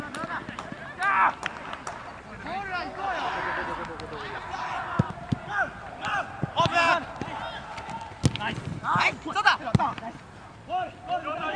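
Football players calling and shouting to each other on the pitch during play. A few sharp thuds of the ball being kicked come through, spread through the second half.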